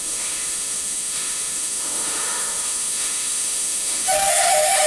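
Steam locomotive whistle sounding suddenly about four seconds in: a loud, steady blast of two close tones with a rush of escaping steam. Before it there is only a steady hiss.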